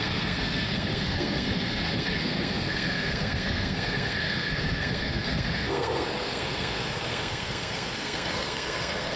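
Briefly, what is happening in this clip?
F-16 fighter jet engines running on the flight line: steady, loud jet noise with a high-pitched whine over a rumble. The sound changes abruptly a few times.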